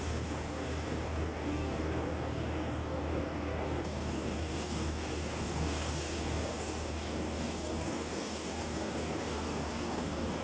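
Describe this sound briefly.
Water-well drilling rig running steadily.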